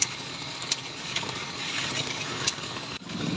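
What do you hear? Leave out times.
Ride noise inside a small e-bike cab on a wet street: tyre hiss and spray on the wet road, with light rattling.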